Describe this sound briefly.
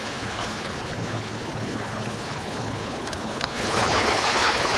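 Steady rushing of river water with a faint low hum underneath.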